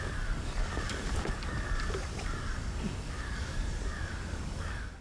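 A bird calling over and over in short harsh notes, about one to two calls a second, with a few faint clicks from handling. The sound drops out for an instant near the end.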